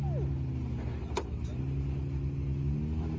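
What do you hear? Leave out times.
Jeep Wrangler JL engine working under load as it crawls up a rock ledge, its revs rising and falling gently.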